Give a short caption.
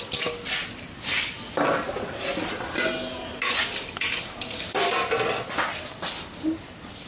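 Stainless steel tongs clattering and scraping against a stainless steel colander in quick, irregular knocks, with a few short metallic rings, as fried garlic is scraped out onto a plate.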